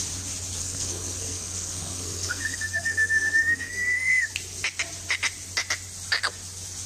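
A person whistles one steady, slightly wavering note for about two seconds, rising a little at the end, as a call to pigeons. A quick series of sharp clicks follows. A steady low hum and hiss run underneath.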